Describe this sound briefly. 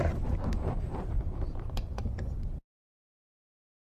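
Cardboard oil-filter carton being opened and the spin-on filter slid out: scraping and rustling with small irregular knocks.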